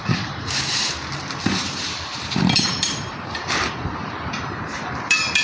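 Steel tyre irons knocking and scraping against a steel truck wheel as a tyre is levered off the rim: several dull knocks, then a ringing metal clang near the end.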